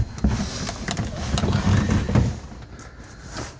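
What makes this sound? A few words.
handling noise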